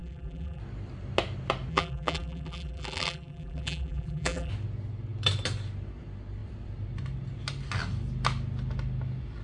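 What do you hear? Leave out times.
A knife cutting through a cake topped with flaked almonds on a ceramic plate. It makes scattered sharp clicks, scrapes and crunches as the blade breaks the almond flakes and knocks against the plate.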